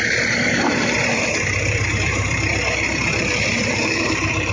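Mobile crane's diesel engine idling steadily.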